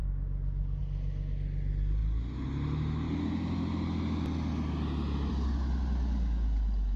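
Engine of a truck-mounted cable-tool drilling rig running, then revving up and labouring under load from about two seconds in as the truck tries to pull out of the soft sand it is stuck in.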